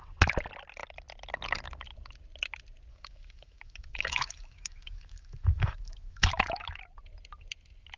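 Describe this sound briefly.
Sea water sloshing and gurgling around an action camera in its waterproof housing held at the surface.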